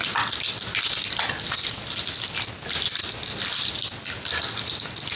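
Hands working marinated chicken pieces in flour in a ceramic dish: faint, irregular soft squishing and patting as the pieces are coated.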